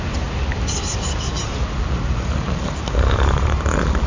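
Domestic cat purring close up while being stroked, a steady low rumble, with brief rustling about a second in.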